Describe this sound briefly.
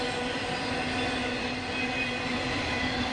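Cars of a Union Pacific intermodal freight train rolling steadily past, with wheel-on-rail noise and a high, sustained squeal of the wheels.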